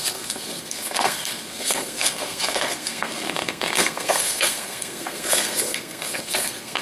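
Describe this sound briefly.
Paper rustling and crinkling as the pages and tucked-in cards of a handmade paper junk journal are handled, with a card slid out of a paper pocket and pages turned. The sounds are scattered light rustles and taps.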